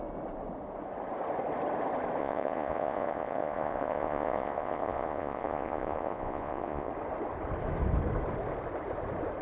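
Shallow mountain stream running over stones, a steady rushing of water that swells about a second in.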